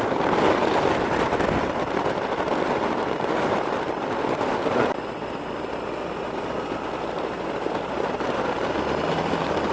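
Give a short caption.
Wind noise and buffeting on a motorcycle-mounted camera's microphone while riding at road speed, with the bike running underneath.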